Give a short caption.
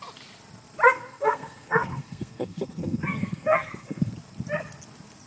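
English Setter barking: short, high-pitched barks in quick bursts of two to five.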